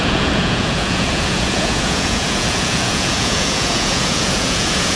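Steady, loud rush of the Dudhsagar waterfall's heavy falling water.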